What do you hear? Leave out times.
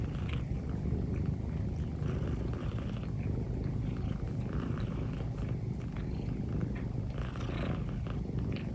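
Domestic cats purring in a steady, continuous low rumble while a young tabby cat suckles on an adult grey-and-white cat.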